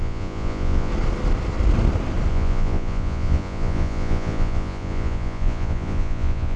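Motorcycle riding with steady wind rumble on a handlebar-mounted camera's microphone, the engine running faintly beneath it.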